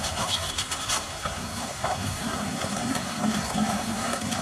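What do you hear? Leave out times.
Spatula stirring and scraping scrambled eggs around a stainless steel kadai, with repeated short scrapes against the pan over the sizzle of the eggs frying in oil.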